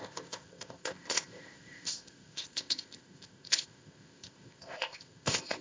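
Lego Hero Factory set's plastic parts clicking and knocking as the model is handled and a section is pulled off. It is an irregular scatter of light clicks, with two sharper ones about a second and a half and nearly four seconds in and a quick run of clicks near the end.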